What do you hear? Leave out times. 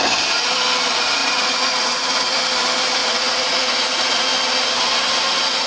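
Bandsaw running steadily while its blade rips lengthwise through a small bark-covered log being fed against the fence.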